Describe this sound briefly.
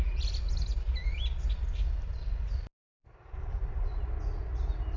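Songbirds chirping and calling in short, rising and falling notes over a steady low rumble.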